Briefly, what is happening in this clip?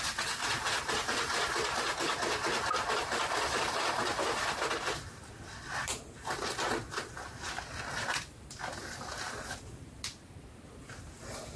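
Wet shaving brush loading a tub of Stirling shaving soap.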